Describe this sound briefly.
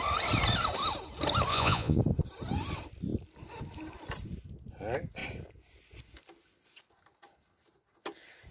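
Electric RC rock crawler's motor and gearbox whining, the pitch rising and falling with the throttle, with knocks of the chassis on rock as it is winched up by a recovery rope.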